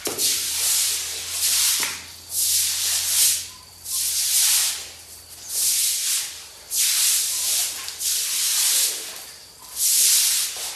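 Plastic-bristle brooms scrubbing a wet concrete floor, a hissing scrape with each stroke, about one stroke a second and uneven.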